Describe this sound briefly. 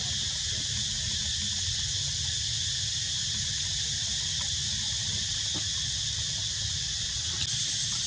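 Steady chorus of insects, an unbroken high-pitched buzzing and trilling that holds the same level throughout, over a low steady rumble.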